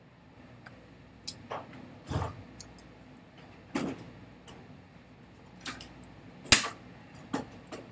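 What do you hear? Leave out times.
Irregular slaps and taps of hands striking each other while signing, a dozen or so sharp hits at uneven spacing.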